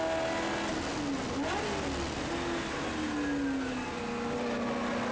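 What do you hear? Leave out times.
Shelby Mustang GT350R's 289 V8 racing engine heard from the cabin under hard acceleration, its pitch climbing through each gear and falling away several times for braking and gear changes, with quick revs flicking up and down in between.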